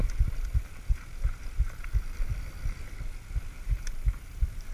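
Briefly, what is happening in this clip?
Mountain bike riding fast down a dirt singletrack, heard from a camera on the rider.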